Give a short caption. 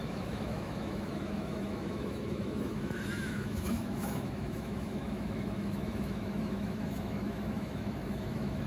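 Automatic glue-lamination napkin tissue production line running: a steady mechanical hum and clatter from its drives and conveyors.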